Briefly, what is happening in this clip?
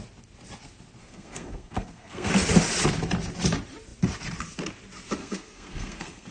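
Cardboard box being handled and opened: scattered knocks, taps and rubbing of cardboard.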